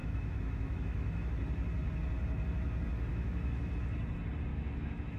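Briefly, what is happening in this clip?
Scania DC9 five-cylinder diesel engine of a Scania K320IB coach running steadily.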